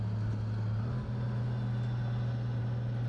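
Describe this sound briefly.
Komatsu bulldozer's diesel engine running steadily and loudly with a deep, even hum.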